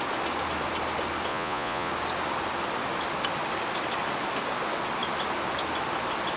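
Steady outdoor background hiss with faint, scattered high-pitched ticks and one sharp click about three and a half seconds in.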